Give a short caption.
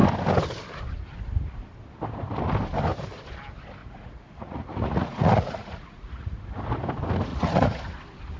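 A 100-inch Kinetic RC glider dynamic soaring.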